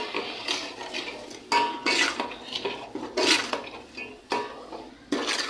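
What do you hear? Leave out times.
A metal spoon scrapes and clinks against a metal cooking pot while a thick tomato-onion masala is stirred and fried down.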